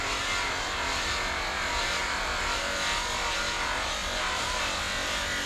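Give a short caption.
Bench buffing motor spinning a buffing wheel, with a plastic headlight lens pressed against it giving a steady rough hiss.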